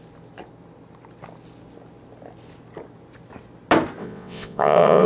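A man drinking makgeolli from an earthenware bowl: a few faint swallows, then the bowl knocked down on the wooden table about three and a half seconds in. Near the end comes a loud, drawn-out wordless exclamation, the 'aah' after a swig of liquor.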